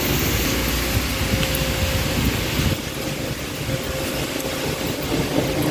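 Low rumble of thunder over the hiss of steady rain, easing about halfway through.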